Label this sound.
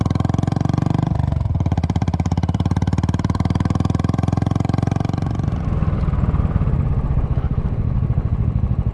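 motorcycle engine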